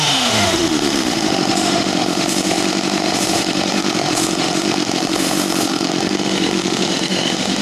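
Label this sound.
chainsaw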